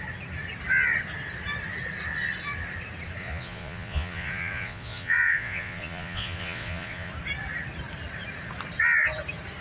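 A crow cawing three times, each a single short harsh call about four seconds apart, over faint chirping of small birds.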